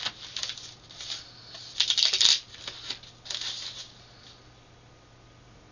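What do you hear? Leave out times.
Plastic and paper packaging rustling and crinkling in irregular bursts as a boxed portable LCD TV and its accessories are unwrapped by hand, with sharp clicks of the box and wrapping being handled and short pauses between. A faint steady hum sits underneath.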